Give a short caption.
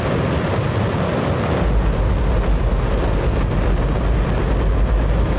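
Space Shuttle main engine, a liquid hydrogen and oxygen rocket engine, test-firing with a loud, steady roar.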